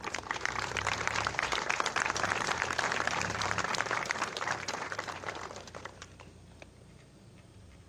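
Audience applauding: clapping builds quickly, stays dense for about five seconds, then thins out and dies away about six seconds in.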